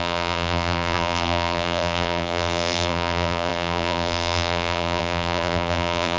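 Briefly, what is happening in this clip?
Electric wood lathe running steadily with a steady hum, while a hand-held turning chisel cuts and scrapes the spinning wood, the cutting hiss coming and going in patches.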